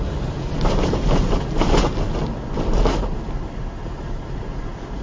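Steady road and engine rumble of a moving vehicle, with several louder rushing swells between about a half and three and a half seconds in.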